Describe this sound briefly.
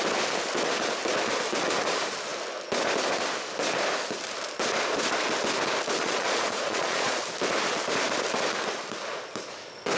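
Aerial fireworks firing and bursting in rapid succession, the bursts breaking into dense crackling.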